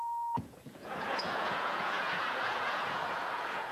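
A steady one-tone censor bleep over a swear word, cut off with a click about half a second in, followed by a studio audience laughing.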